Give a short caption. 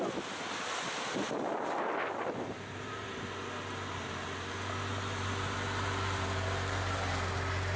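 Side-by-side UTV driving past on a gravel track, its engine running under tyre noise on the gravel. The sound changes abruptly several times between short shots.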